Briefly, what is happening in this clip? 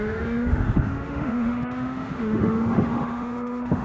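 Koenigsegg Jesko Absolut's twin-turbo V8 accelerating hard.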